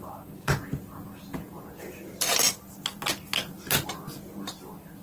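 Plastic LEGO bricks clicking and clattering as they are handled and pressed onto a baseplate: a few sharp clicks, the loudest about three and a half seconds in, with a brief rustle near the middle.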